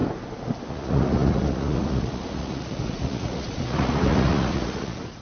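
Thunderstorm: thunder rumbling over steady rain, swelling a few times, then fading out to silence near the end.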